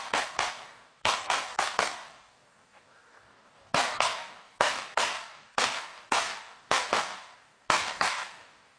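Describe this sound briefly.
Pistol shots, about thirty, fired mostly in quick pairs in several fast strings with short pauses between, each shot ringing briefly.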